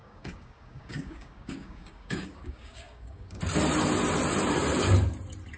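Water rushing from a gooseneck tap into a stainless-steel sink for about two seconds, then shut off abruptly. A few light knocks come before it.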